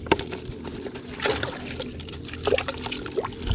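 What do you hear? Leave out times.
River water pouring and dripping off a fish keepnet as it is pulled out of the river, with several sharp splashes.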